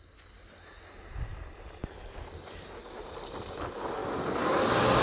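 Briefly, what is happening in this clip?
A 1/5-scale Arrma Outcast electric RC truck speeds toward and past close by on a dirt track, its motor and tyres throwing up dirt.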